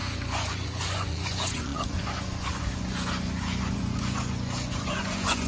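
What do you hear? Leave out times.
Puppy moving about on a lawn with a ring toy in its mouth, making small dog sounds and faint ticks and rustles over a steady low hum.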